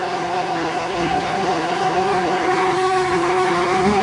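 A steady hum of two pitched tones over a hiss, slowly growing louder, with no bass yet.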